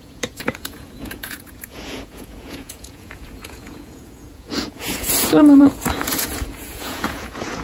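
Footsteps on a dirt forest path strewn with dry leaves and roots, with scattered crunches and scuffs, rising to a louder rustling flurry about four and a half seconds in as the walker hurries, broken by a short "oh".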